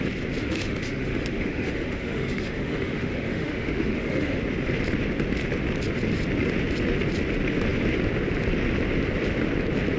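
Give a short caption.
Steady wind rush and buffeting on the camera microphone of a skier towed at speed behind a snowmachine, with scattered sharp ticks here and there.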